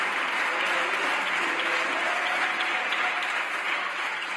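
Applause from deputies in a large parliamentary chamber: steady clapping from many hands that tapers off near the end.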